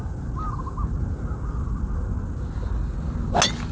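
A golf driver striking a teed-up ball on a tee shot: one sharp crack near the end, over a low steady rumble.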